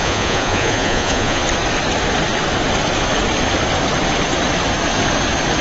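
Steady rushing splash of a pond's fountain aerator, an even hiss without breaks, with a faint high steady tone above it.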